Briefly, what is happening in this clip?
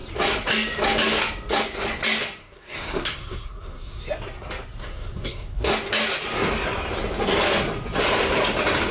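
Steel engine hoist being pushed on its casters, clattering and scraping with metal rattling. The noise is continuous for over half the time.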